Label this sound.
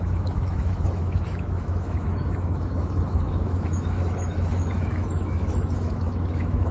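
lapping water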